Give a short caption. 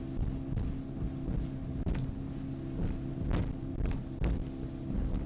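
Small motorboat running fast over choppy sea: a steady, loud engine drone, with wind on the microphone and frequent sharp slaps of waves and spray against the hull.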